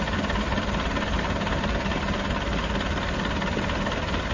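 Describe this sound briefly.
Diesel tractor engines running steadily, the Escort 335 pushing under load against the other tractor's front tyre.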